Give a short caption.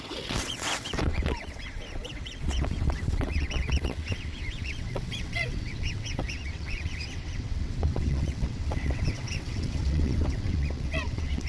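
Mixed waterbirds calling: black swan cygnets, Eurasian coots and ducks give a running series of short high peeps.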